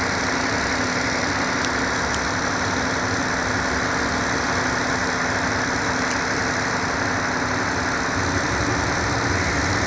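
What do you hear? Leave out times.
Opico 555 XL mobile grain dryer running while drying wet grain at 27% moisture: a steady mechanical noise with a constant hum.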